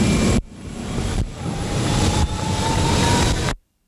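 Jet aircraft engines running loud and steady, with a whine that slowly rises in pitch in the second half. The noise drops out abruptly shortly after the start, builds back up, and cuts off sharply just before the end.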